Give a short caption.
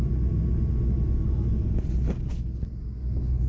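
Steady low rumble inside the cabin of a Boeing 737-800 on the ground, its CFM56 engines running at low power along with the cabin air system.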